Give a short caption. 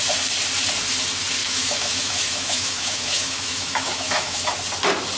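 Pork belly and sliced onion sizzling steadily in a frying pan, with a few short knocks and scrapes as wooden chopsticks stir them against the pan.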